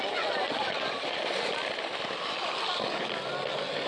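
Battery-powered Plarail toy train running on plastic track, its wheels and body giving a rapid, irregular clicking and rattling, with a crowd's chatter behind it.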